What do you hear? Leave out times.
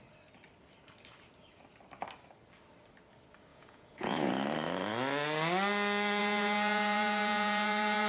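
Merco 61 Mk IV two-stroke glow engine, a 1970s English crossflow with a ringed piston, running on a test stand and swinging an 11x6 propeller.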